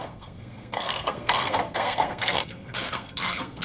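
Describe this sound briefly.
Ratchet wrench with a half-inch socket clicking in short repeated runs as it unthreads mounting bolts from a steel engine base.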